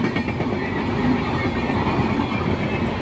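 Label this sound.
train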